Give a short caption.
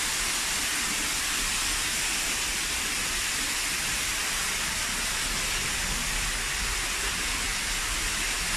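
Artificial waterfall.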